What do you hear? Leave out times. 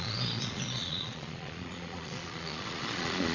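A steady low hum, like distant traffic or machinery.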